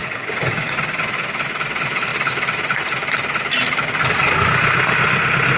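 Farm tractor's diesel engine running as the tractor crawls over loose rockfall debris, getting louder and heavier about four seconds in as it climbs onto the rubble. A few sharp knocks come a little before that.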